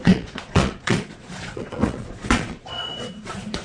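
Corrugated cardboard shipping box being pulled open by hand: the flaps rustle and crackle, with several sharp knocks as the cardboard is bent and the box shifted on the table. A brief thin high squeak comes about three seconds in.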